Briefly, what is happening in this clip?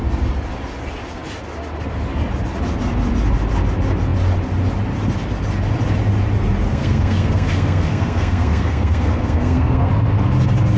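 Wet sandpaper scrubbing back and forth over the black plastic of a motorcycle top case, a steady rasping hiss, as its scratches are sanded out.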